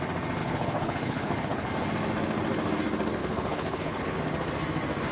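Kamov Ka-27 naval helicopter in flight, its coaxial rotors beating steadily over the hum of its turbines.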